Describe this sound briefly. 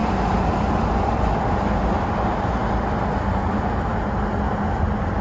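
Wind rushing through an open car window and road noise of the moving car, heard from inside the cabin.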